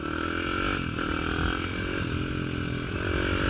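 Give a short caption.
YCF Bigy pit bike's new Daytona 190 four-valve single-cylinder four-stroke engine, still being run in, idling steadily.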